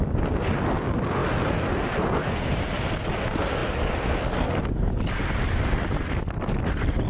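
Loud wind buffeting and rushing over the microphone of a moving car, a dense steady roar heaviest in the low end.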